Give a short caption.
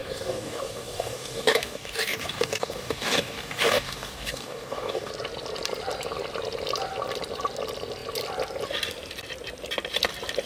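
Duck curry bubbling in a clay pot as a steel ladle stirs it.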